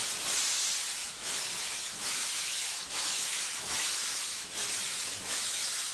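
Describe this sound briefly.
USATC S160 2-8-0 steam locomotive pulling away.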